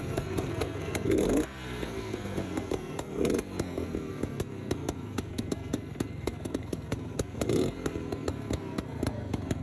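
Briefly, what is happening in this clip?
Bultaco Sherpa T trials motorcycle's air-cooled single-cylinder two-stroke engine running at a crackling idle, blipped several times so that the revs rise sharply and fall back.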